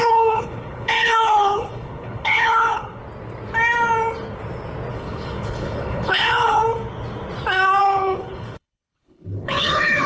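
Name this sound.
cat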